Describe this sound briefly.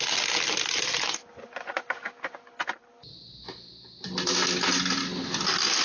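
Pennies clinking and sliding against one another as a desktop coin pusher's pusher shoves the pile, over the low steady hum of the stepper motor that drives it, its vibration carried through the case. The sound stops and resumes several times.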